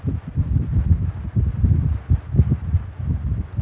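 Low, uneven rumbling noise on the microphone, with irregular short muffled bumps and no speech.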